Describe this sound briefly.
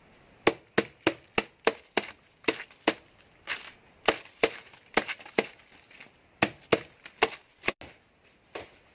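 Machete hacking into the soft, fibrous trunk of a banana plant.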